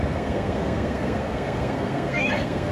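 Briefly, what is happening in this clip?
Ocean surf washing steadily on the shore.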